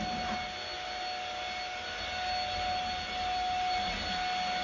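Corded stick vacuum cleaner running with a steady whine as its floor head is pushed over a wood floor.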